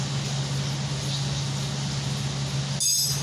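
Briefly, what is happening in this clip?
Steady hum of a room air cooler running, with about five short, sharp high-pitched sounds scattered through it.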